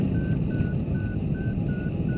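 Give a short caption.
Steady rush of airflow buffeting the microphone of a camera on a hang glider in flight.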